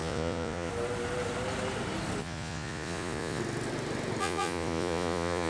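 A vehicle horn holding a steady two-tone chord over road traffic noise, which stops abruptly about two seconds in. Then engines and traffic noise, with one short horn beep about three-quarters of the way through.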